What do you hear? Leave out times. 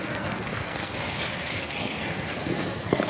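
Ground firework burning on the grass with a steady hiss.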